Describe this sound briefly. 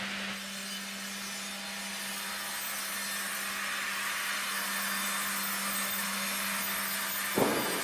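FIMAKSAN Fi.120/HDG vertical band saw cutting through a log on the sawmill carriage, over a steady machine hum.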